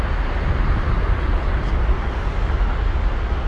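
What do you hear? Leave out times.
Distant KLM jet airliner's engines, a steady low rumble that slowly fades as the aircraft rolls away along the runway.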